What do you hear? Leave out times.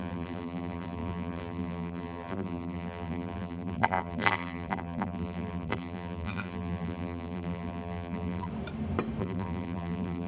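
A spatula scraping and knocking against a glass mixing bowl.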